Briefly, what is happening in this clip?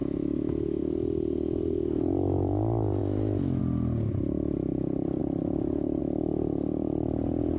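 125cc dirt bike engine running while ridden, its pitch falling and rising with the throttle.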